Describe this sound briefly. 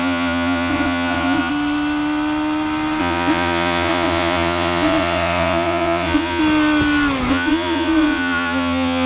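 Sport motorcycle engine at high revs, heard from on the bike.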